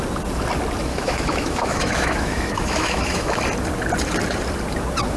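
A small red drum splashing at the surface as it is reeled up to the boat and lifted out, with scattered small splashes and clicks over a steady low rumble of wind and lake water.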